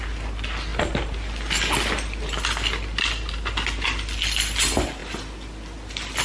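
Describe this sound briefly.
Packing a tote bag by hand.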